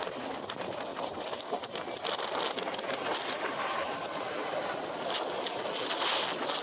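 Jet aircraft engines making a steady rushing noise.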